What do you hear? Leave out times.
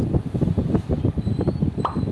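Panasonic inverter window air conditioner running on test after its leak repair and refrigerant recharge, its blower's air stream rushing loudly onto the microphone with a crackling buffet.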